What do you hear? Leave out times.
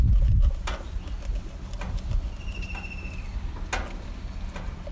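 A knife filleting a snakehead fish on a wooden cutting board: scattered light clicks and taps of the blade against the board and bone as it slices along the backbone, with a few dull low thumps.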